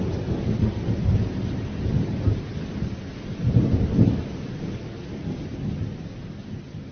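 Rolling thunder over a steady hiss of rain, with a louder rumble about three and a half seconds in, fading out near the end.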